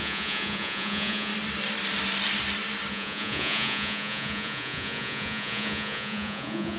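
Steady whirring machine noise with a continuous low hum, like a motor-driven machine running without a break.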